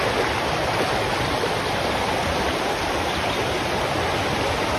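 Clear, shallow creek rushing over a rocky bed: a steady, even sound of running water.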